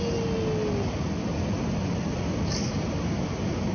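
Steady road and wind noise inside a moving minivan, driving in high wind. A drawn-out voice call trails off in the first second, falling in pitch, and a brief hiss comes a little under three seconds in.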